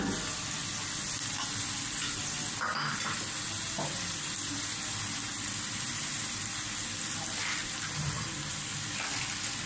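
Chopped onions, chillies, capsicum and tomato sizzling steadily in ghee in a metal frying pan. A spoon knocks against the pan just after the start and again, louder, about two and a half seconds in.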